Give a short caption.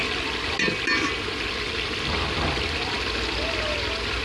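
Steady sizzle of potatoes and eggplant frying in oil in an aluminium pot over a wood fire. Short bursts of sharp metal clinks come several times, from a knife and spoon against the containers and pot.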